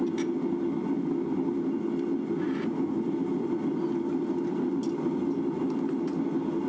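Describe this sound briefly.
Steady, loud drone of running forge-shop equipment, with a few light metallic clinks as a glowing railroad spike is set into a steel bench vise.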